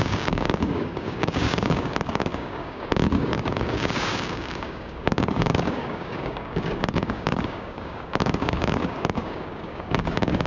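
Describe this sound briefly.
Aerial firework shells bursting in a dense, near-continuous barrage of bangs, many overlapping, with only brief dips in between.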